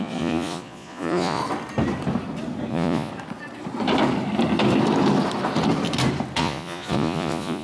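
Kick scooters rolling on skatepark ramps, with several sharp clattering knocks as wheels and decks land and strike the ramp surfaces. Voices can be heard in the background.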